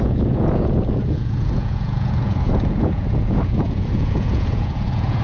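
Truck engine running with a steady low rumble.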